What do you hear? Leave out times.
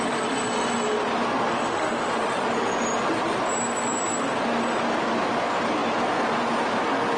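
N700 series Shinkansen train pulling in along the platform and slowing toward a stop: a steady rush of train noise.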